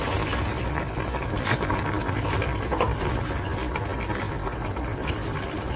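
Water at a rolling boil in a stainless steel saucepan, bubbling and popping steadily around noodles and pak choy leaves.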